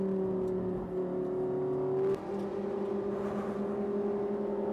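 Lamborghini Gallardo LP 570-4 Super Trofeo race car's V10 engine running at steady low revs on the pace lap. Its pitch eases down slightly over the first couple of seconds, then the sound changes abruptly about halfway through and runs on steadily.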